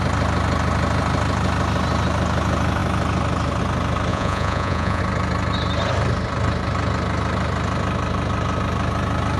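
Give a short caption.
Sonalika Worldtrac 60 RX 4WD tractor's diesel engine running at a steady speed while the tractor works its front loader.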